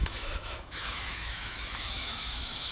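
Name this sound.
spray can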